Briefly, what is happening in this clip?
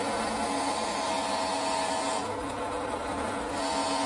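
A bench drill press running and boring into a small wooden pen blank held in locking pliers.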